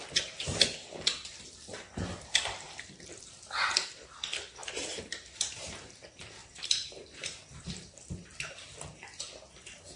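People eating rice and curry with their hands: wet, sticky squelches of mixing and scooping food, with mouth smacks and chewing clicks, irregular and several a second.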